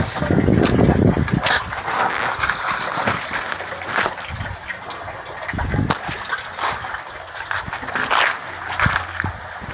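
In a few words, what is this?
footsteps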